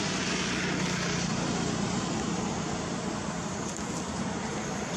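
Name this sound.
road traffic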